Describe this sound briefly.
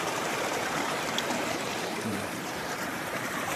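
Shallow river running over rocks, a steady rush of flowing water.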